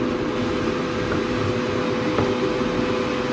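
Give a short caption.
Glowforge Pro laser cutter running just after power-on: a steady machine hum.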